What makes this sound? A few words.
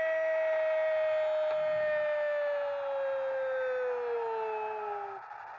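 commentator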